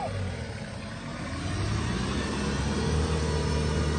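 Toyota BJ40 Land Cruiser's diesel engine running with the jeep deep in muddy water, the revs and loudness rising a little about two seconds in.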